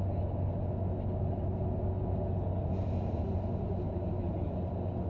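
Engine and road noise heard inside a moving bus: a steady low drone.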